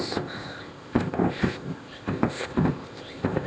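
Close-miked eating sounds: a person chewing a mouthful of stir-fried chicken giblets and rice with lip smacking, in irregular short wet clicks, several a second.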